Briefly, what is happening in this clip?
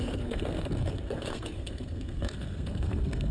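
Mountain bike riding fast down a dirt singletrack: wind rumbling on the microphone and tyres on dirt, with scattered sharp clicks and rattles from the bike over bumps.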